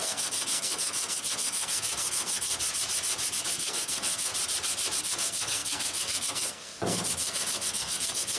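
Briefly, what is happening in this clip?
Hand block-sanding of FeatherFill G2 primer with 220-grit paper.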